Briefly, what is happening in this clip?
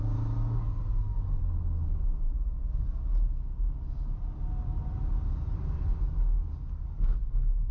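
Cabin sound of a 2012 Renault Sandero Stepway's 1.6-litre 16-valve engine driving along a city street, over a steady low road rumble.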